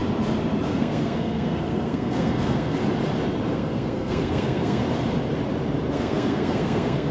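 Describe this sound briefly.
New York subway 7 line train running at the station platform: a steady, loud rumble.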